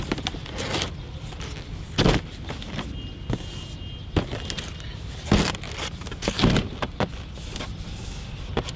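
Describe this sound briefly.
A cardboard box being handled and opened by hand: scattered sharp clicks, taps and scrapes of cardboard and its plastic carry handle.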